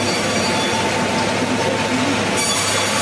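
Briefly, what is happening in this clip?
Band sawmill running and cutting through a log on its carriage.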